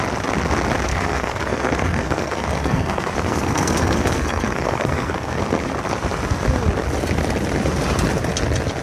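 Steady rain falling, an even hiss of drops on hard surfaces.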